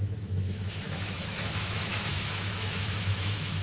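A steady low mechanical hum, like an engine running, with a hiss building over it from about a second in.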